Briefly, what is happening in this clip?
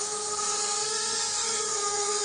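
ZMR250 racing quadcopter's brushless motors and 5030 props whining in flight, the pitch wandering with the throttle.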